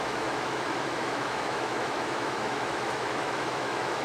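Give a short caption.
Haier ESAQ406T window air conditioner's blower fan running steadily in fan-only mode with the compressor off, a constant rush of air through the evaporator coil. The airflow is thawing a coil that frosted up.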